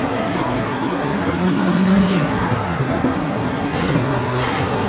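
Steady wind and outdoor noise on the microphone, under a low engine hum that drops to a lower pitch about four seconds in.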